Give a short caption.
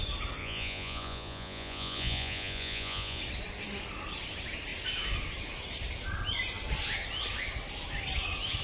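Outdoor rural ambience: birds chirping and calling, over a steady high-pitched insect drone, with low wind rumble on the microphone. A few light knocks stand out.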